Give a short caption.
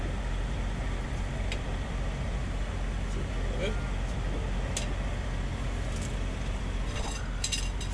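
Diesel truck engine idling steadily, with a few sharp metallic clicks scattered through.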